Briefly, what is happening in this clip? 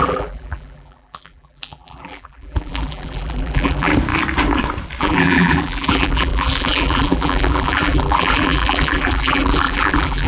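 Close-up chewing of mouthfuls of rice and spicy braised cutlassfish, with a few sharp clicks from the wooden spoon and chopsticks.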